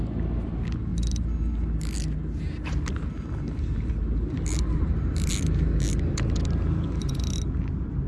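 Spinning reel being cranked to bring in a hooked fish, its gears whirring steadily, with short scratchy clicks and rasps every second or so.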